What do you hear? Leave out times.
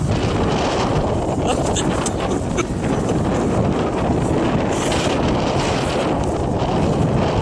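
Wind buffeting a handheld camera's microphone: a steady rumbling noise, heaviest in the low end, with a few small ticks from handling.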